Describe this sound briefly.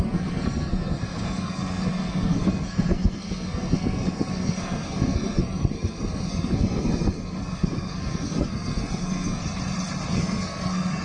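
Tracked rice combine harvester running steadily as it cuts and threshes lodged rice, its engine and threshing gear giving one constant low hum.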